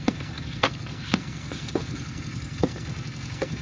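Wet clay being slapped and knocked into brick moulds by hand: sharp slaps and knocks about every half second, over the steady low hum of an engine running.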